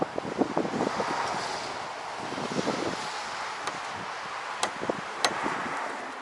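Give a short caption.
Metal scraping and clicking as a homemade flat sheet-metal tool is worked under the rear edge of a 1979 Corvette's stuck hood to reach the latch.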